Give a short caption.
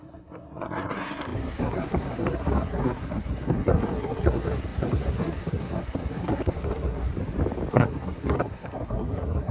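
Wind buffeting the microphone in uneven gusts, strong enough that she can hardly stand.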